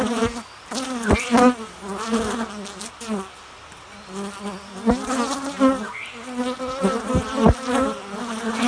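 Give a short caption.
Bees buzzing in flight around a wooden hive entrance, a low buzz that swells and fades over and over as individual bees pass close by. Sharp taps come here and there.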